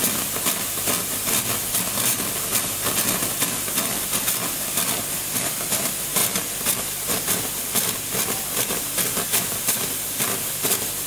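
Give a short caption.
Espresso machine steam wand venting steam in a steady hiss, with a constant crackle running through it.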